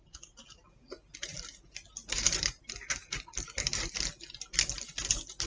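Close-up chewing of a bite of pizza: irregular crisp crunching clicks of the crust in the mouth, starting after a quiet second or so.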